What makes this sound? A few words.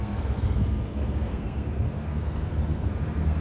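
traffic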